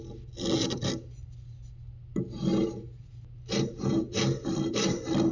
Sound effects > Human sounds and actions
Rasp On Wood
A metal rasp shaving some wood recorded on my phone microphone the OnePlus 12R
rasp, sand, shave, wood